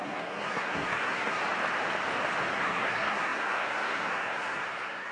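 Audience applauding, a steady dense clapping that drops away near the end.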